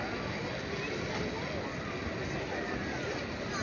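Indistinct voices of people close by, heard over a steady low noise.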